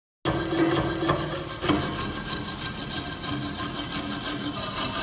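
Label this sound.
wire brush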